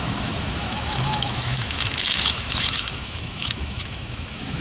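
Campfire crackling faintly, with scattered sharp pops that come thickest around the middle.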